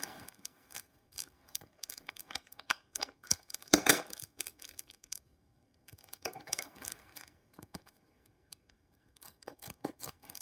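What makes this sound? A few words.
plastic wrapper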